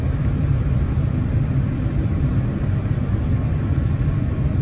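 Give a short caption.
Cabin noise inside a Boeing 787-9 airliner coming in to land: a steady low rumble of engines and airflow.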